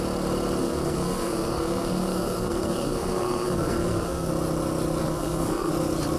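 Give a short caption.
Suzuki DR350 single-cylinder four-stroke trail bike engine running under light throttle while riding.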